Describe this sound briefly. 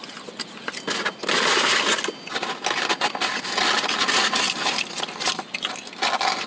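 Someone eating french fries: chewing, with crinkling and rustling of a cardboard fry carton, in irregular bursts with scattered sharp clicks.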